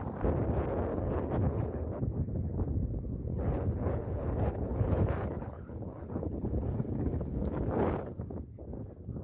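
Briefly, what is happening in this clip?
Wind buffeting the camera's microphone: a low rumbling that swells and dips in uneven gusts.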